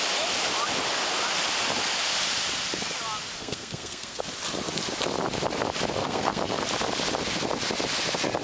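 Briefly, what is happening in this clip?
Ocean surf washing steadily onto a sandy beach.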